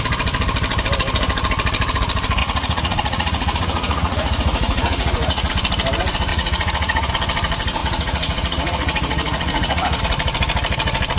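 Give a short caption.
Honda Scoopy single-cylinder scooter engine running steadily with its CVT parts removed, giving off a rapid, even mechanical clatter. The noise is still there without the CVT, which the mechanic takes to mean the fault lies in the engine itself, at the cam chain tensioner.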